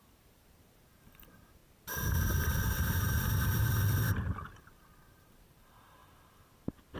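Scuba diver breathing out through the regulator underwater: one rush of bubbles lasting a little over two seconds, beginning about one and a half seconds in and trailing off. A few sharp clicks near the end.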